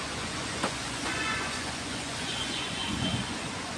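Raw mango pieces dropping onto a cloth with a couple of soft taps, near the start and about a second in, over a steady outdoor hiss. Faint high chirps sound in the middle.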